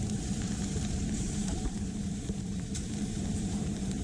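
An engine running steadily at a constant speed, a low drone with no change in pitch.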